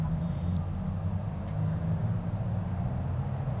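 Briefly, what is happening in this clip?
Steady low outdoor rumble on the microphone.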